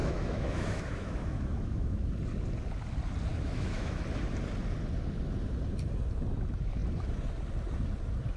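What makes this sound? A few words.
ocean waves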